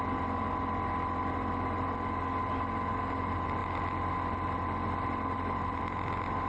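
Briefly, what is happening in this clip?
Steady drone of a small single-engine propeller aircraft's engine and propeller in cruise, heard inside the cockpit. The pitch and loudness stay even throughout.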